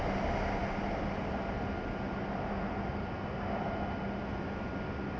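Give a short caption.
E7 series Hokuriku Shinkansen train departing and picking up speed past the platform, with a steady rolling and running noise.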